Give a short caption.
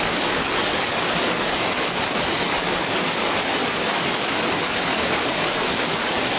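Waterfall: a steady rush of water pouring down over rocks.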